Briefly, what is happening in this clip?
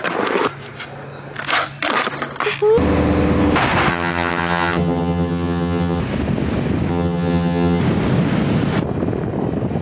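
Skateboard rolling and clattering around a concrete bowl, with sharp knocks of the wheels and board.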